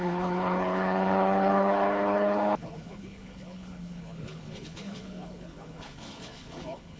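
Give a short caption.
A rally car passing at speed.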